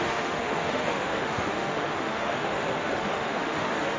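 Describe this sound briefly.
Fast, flood-swollen river current rushing steadily.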